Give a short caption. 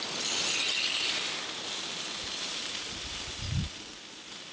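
Wagyu steak sizzling on a gas grill's hot griddle plate, with sharp clicks of metal tongs against the grill and serving plate as the steaks are lifted off.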